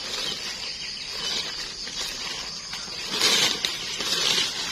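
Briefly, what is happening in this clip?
Leaf litter and undergrowth rustling and crackling in uneven bursts as gloved hands dig through it and pull up termite mushrooms, with a couple of low bumps against the microphone.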